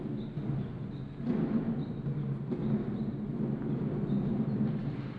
Ln., Wanda Rd., Wanhua Dist., Taipei City - Walk outside the school
Walk outside the school, alley, traffic sound